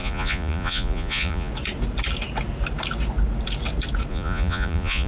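Close-miked chewing and biting of a sausage, a dense run of short wet mouth clicks several times a second.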